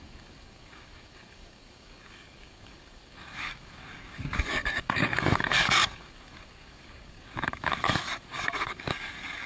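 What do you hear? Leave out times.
Knocks and clatter on a bass boat's deck while a fish is fought and landed.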